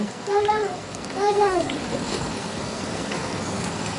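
Heavy rain falling steadily on flat concrete rooftops, an even hiss. Two short voiced calls stand out over it in the first two seconds.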